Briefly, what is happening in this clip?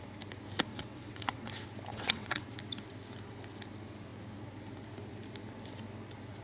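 Foil gum wrapper crinkling and clicking as fingers fold and crease it: scattered small ticks throughout.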